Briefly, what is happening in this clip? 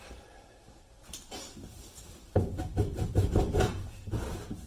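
Rusted metal fuel filler neck tube being twisted and worked loose from the car body, clunking and scraping.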